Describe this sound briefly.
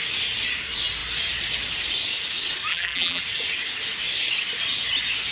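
Budgerigars chirping and chattering steadily, a dense chorus of high calls.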